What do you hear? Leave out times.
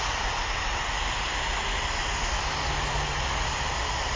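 Compressed-air paint spray gun with a top-mounted gravity-feed cup spraying paint: a steady hiss of air and atomised paint that starts abruptly as the trigger is pulled.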